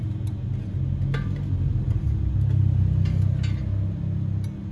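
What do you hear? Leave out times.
Street-stall ambience: a motor engine runs steadily under scattered clinks and taps of dishes and utensils.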